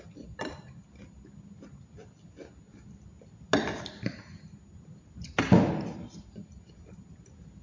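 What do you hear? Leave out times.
Metal spoon clinking and scraping on a plate of rice while eating, in many short light clicks.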